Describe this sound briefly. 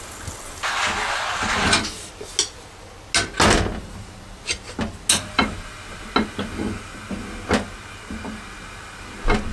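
Metal clicks, clacks and knocks of a two-sided hot sandwich pan being closed and latched and set down on a gas hob's grate.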